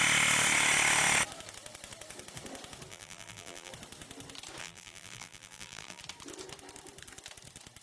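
An airsoft rifle firing a long full-auto string: a fast, steady rattle of shots. It opens with a loud harsh blast lasting about a second and a half.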